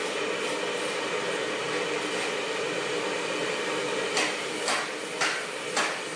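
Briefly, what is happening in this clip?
Gas burner under a lead-melting pot burning with a steady hiss. Over it come sharp metal knocks and taps.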